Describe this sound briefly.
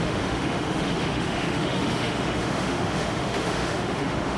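Steady rushing noise of wind and distant ocean surf, even throughout.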